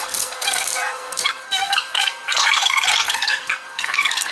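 Distant, indistinct voices of two people talking while they work, with a few small clicks from handling metal parts.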